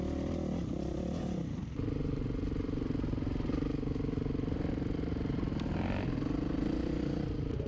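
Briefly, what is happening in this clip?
Enduro dirt bike engine running under load as it is ridden, the revs rising and falling again and again with the throttle and gear changes.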